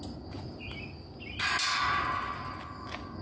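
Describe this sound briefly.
Oxy-acetylene cutting torch hissing on steel.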